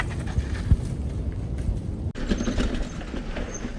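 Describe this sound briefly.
Mountain bike riding a dirt trail: a steady low rumble of wind on the microphone and tyres on the ground, with the bike knocking and rattling over bumps.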